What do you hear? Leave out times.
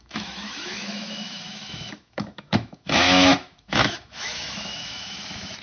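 Cordless drill-driver running in about five short bursts as it works the screws of a plastic machine housing, its motor pitch rising and falling with each pull of the trigger. Short clicks and knocks of handled plastic parts come between and after the bursts.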